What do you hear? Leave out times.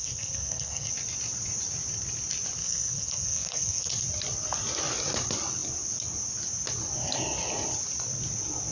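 Insects droning steadily on one high pitch.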